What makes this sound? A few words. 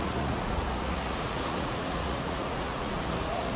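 surf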